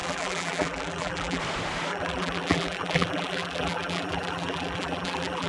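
Muddy flash-flood water rushing steadily down a rocky dry riverbed, with a few brief sharp clicks about two and a half seconds in.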